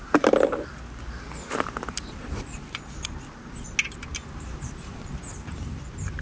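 Irregular small clicks and metal clinks of a Torx key and screws as the screws holding an e-bike's battery plate are undone.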